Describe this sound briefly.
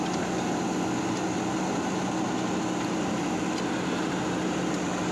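JCB 3DX backhoe loader's diesel engine running steadily while its backhoe arm digs out soil.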